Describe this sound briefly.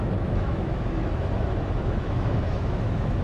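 Steady street traffic rumble of passing vehicles.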